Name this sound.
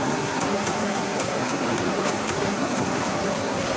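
ticking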